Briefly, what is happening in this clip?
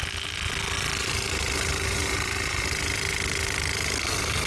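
Steady background hiss and faint low hum, with a few light clicks as a handheld plastic milk frother is handled.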